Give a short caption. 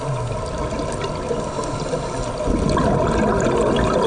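Scuba diver breathing through a regulator underwater: a short hiss on each inhale.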